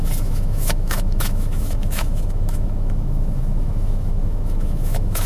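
A tarot deck being shuffled by hand: scattered soft clicks and riffles of the cards, bunched about half a second in and again near the end, over a steady low hum.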